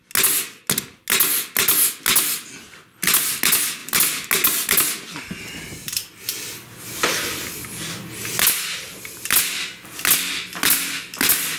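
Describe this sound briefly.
Pneumatic nail gun firing fasteners into plywood underlayment on a floor, a sharp crack with each shot.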